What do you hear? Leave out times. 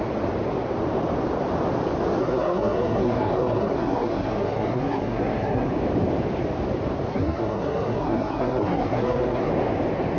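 Wind blowing across the camera microphone: a steady rushing, rumbling noise with no other distinct sound.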